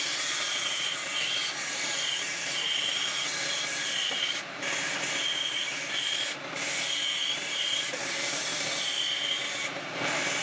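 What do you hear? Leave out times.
Bandsaw cutting through thick pine, trimming the corners of an octagonal wheel rim round: a steady hiss of the blade in the wood with a whining tone over it, and a few brief dips along the way.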